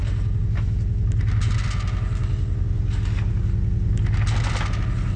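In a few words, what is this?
book pages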